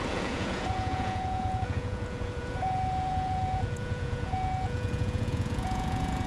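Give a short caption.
Level-crossing warning alarm sounding an alternating two-tone chime.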